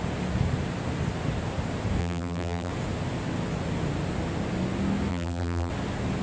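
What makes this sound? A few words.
stream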